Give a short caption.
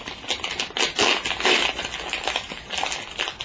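Gift wrapping paper crinkling, crumpling and tearing as a small present is unwrapped by hand.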